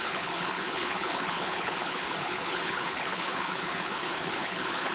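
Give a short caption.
Steady road and wind noise of a moving vehicle, with a faint even engine hum underneath.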